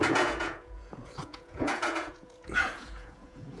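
A backpack rubbing and scraping against the rough walls of a narrow gap as it is squeezed and handed through, in three or four short bursts, the first the loudest.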